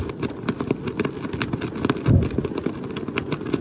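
Wind buffeting the microphone: an uneven low rumble with scattered crackles, and a louder low thump a little past halfway.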